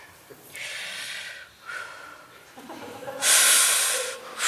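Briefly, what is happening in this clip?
A puppeteer's voice giving a series of breathy huffs and sighs, about five in all.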